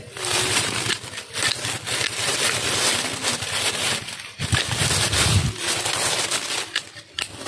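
Footsteps through dry leaf litter and undergrowth, with dry leaves and twigs crackling and snapping in many sharp clicks.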